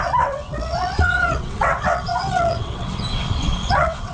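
Several muzzled greyhounds whining and yelping, with many short, high cries rising and falling in pitch. They are excited and eager to chase the lure.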